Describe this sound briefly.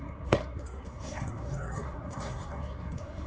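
A dog whimpering and yipping in play.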